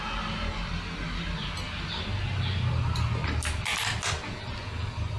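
Computer keyboard keys clicking: a quick run of about four keystrokes about three seconds in, over a faint steady room hum.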